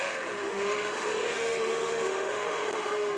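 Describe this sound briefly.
Racing outboard engines of several boats running flat out together, a steady, overlapping engine drone whose pitch shifts slightly as the boats turn.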